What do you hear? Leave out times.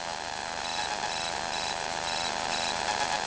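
ALTO NG light aircraft's engine and propeller droning steadily in cruise, heard in the cockpit, growing slowly louder.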